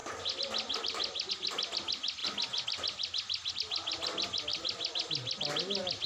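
Ciblek songbird singing hard: a fast, steady trill of high, evenly repeated notes, about ten a second, starting just under half a second in.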